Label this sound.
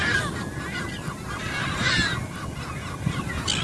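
bird colony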